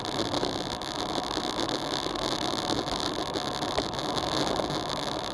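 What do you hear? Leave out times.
Wind rushing over an SJCAM SJ4000 action camera's microphone on a road bike descending at about 30–38 km/h, mixed with the hum of tyres on asphalt. A loud, steady rush with no break.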